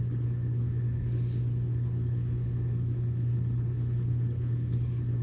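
Steady low hum with a faint high steady tone and a light hiss.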